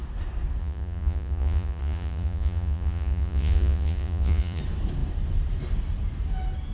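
Narrow-gauge Alishan Forest Railway train approaching slowly: a steady low rumble with repeated clicks of the wheels over the rail joints. A thin high wheel squeal sets in near the end.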